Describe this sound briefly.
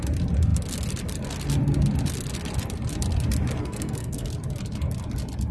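Car driving on a gravel road, heard from inside the cabin: a steady low rumble of engine and tyres, with a dense, irregular scatter of sharp ticks striking the car.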